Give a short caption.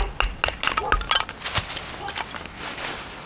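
Wooden baton striking the spine of a fixed-blade knife to split a thin stick (batoning).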